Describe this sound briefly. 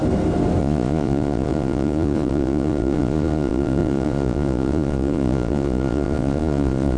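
Steady jet engine and airflow noise of an Airbus A320 heard inside the cabin: a constant rush with a steady, unchanging hum.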